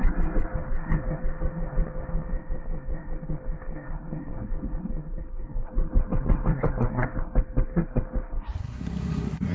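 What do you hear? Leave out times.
Single-cylinder four-stroke engine of a Kawasaki KX250F dirt bike in supermoto trim, revving hard and pulsing on and off the throttle while the bike is ridden through wheelies.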